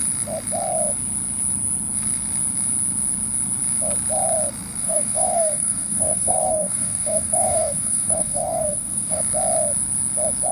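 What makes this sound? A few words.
spotted dove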